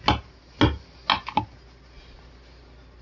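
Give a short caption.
A knife chopping straight down through a soft cake, its blade knocking on the bottom of a glass baking dish.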